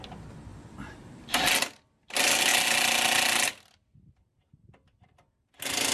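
Cordless driver running the brake caliper bracket bolts in: a short burst about one and a half seconds in, then two longer bursts of over a second each, the last near the end.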